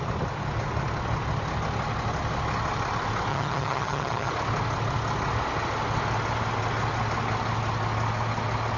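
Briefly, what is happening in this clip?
1997 International 4900's DT diesel engine idling steadily, a low even drone.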